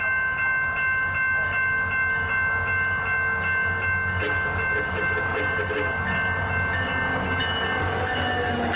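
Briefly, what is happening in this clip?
Railroad crossing bell ringing steadily at an even beat while a SunRail MP32PH-Q diesel locomotive and its bilevel coaches approach and pass.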